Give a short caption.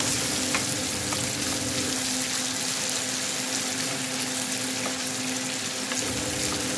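Chicken strips sizzling as they fry in oil in a pan, nearly cooked, stirred and scraped around with a wooden spatula, with a few light clicks. A steady low hum runs underneath.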